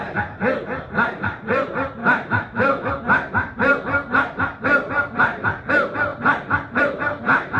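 A group of men chanting an Arabic devotional recitation (sholawat) together, led by one voice on a microphone, fast and rhythmic at about four syllables a second.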